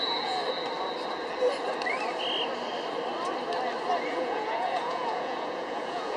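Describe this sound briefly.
Crowd chatter: many people talking at once, no single voice standing out.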